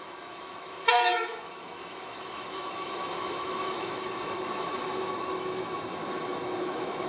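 A Pacific National diesel freight train sounds a short horn blast about half a second in, then its locomotives pass close by with engines running, followed by container wagons rolling along the track.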